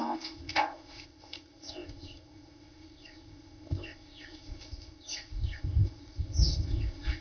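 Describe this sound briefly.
Chickens clucking softly now and then while foraging, with scattered faint clicks and low rumbles.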